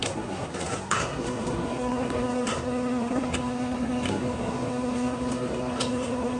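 Hand-eating of pakhala bhata (rice soaked in water): quiet chewing and the wet squish of fingers mashing rice in the water, with several short clicks scattered through. A faint steady hum runs underneath.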